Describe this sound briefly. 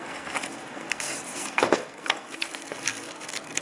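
Crinkling and rustling of a thin wrapping sheet and a small cardboard box as a diecast model bus is unwrapped by hand, with irregular crackles and a few louder crunches.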